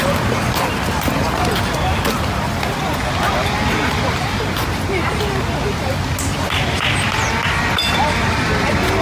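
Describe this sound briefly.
Background chatter of spectators and players at an outdoor ballfield.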